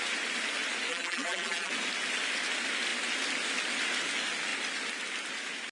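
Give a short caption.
Large audience applauding steadily.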